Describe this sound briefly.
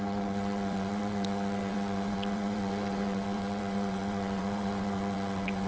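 Steady electrical hum on one low pitch with several overtones, unchanging throughout.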